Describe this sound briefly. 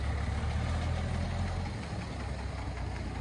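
Diesel engines running: the single-cylinder D24 diesel of a three-wheeled công nông truck and a forklift's engine, a low throb that swells and eases several times.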